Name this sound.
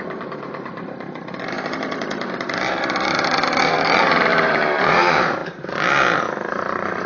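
moped engine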